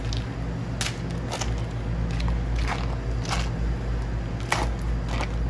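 Foil wrapper of a block of cream cheese crinkling as it is peeled open by gloved hands: a series of short, separate crinkles, over a steady low hum.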